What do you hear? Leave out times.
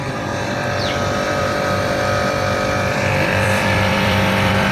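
Outdoor condenser unit of a Carrier split-type air conditioner running.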